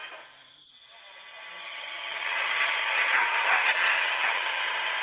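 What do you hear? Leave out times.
Steady hiss of background noise swelling up after a brief lull.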